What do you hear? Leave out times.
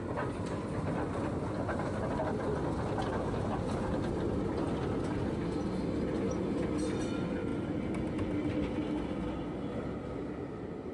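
Vintage two-car electric tram (motor car and trailer) rolling past on street track.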